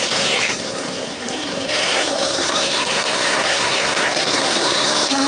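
Water running in a thin stream into a large aluminium pot of beef tendon, a steady splashing rush that turns a little brighter about four seconds in.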